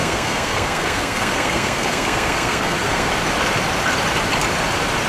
Dekerta, Kraków, Poland - (812 XY) Heavy rain with hailstone
Recording of heavy rain with hailstone.
Recorded with Rode NT4 on Sound Devices MixPre3-II.